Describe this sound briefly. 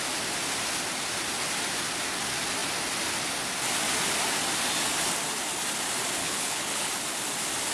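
Steady rushing of whitewater: the Merced River's rapids and Vernal Fall pouring over granite. It is loud throughout, and its tone shifts abruptly a few times.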